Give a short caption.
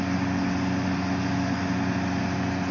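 Laverda M132 combine harvester's diesel engine running at steady working speed with a constant hum while the machine cuts a rice paddy on its tracks.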